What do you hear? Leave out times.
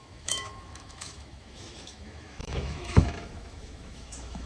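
Light clinks against a glass bowl with brief ringing tones as fresh greens are handled in it.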